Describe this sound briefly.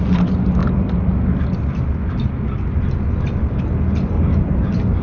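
Fishing rod and reel retrieving a topwater plug.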